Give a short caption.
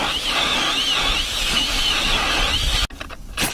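Milwaukee cordless drill spinning an 8-inch K-Drill ice auger through the ice.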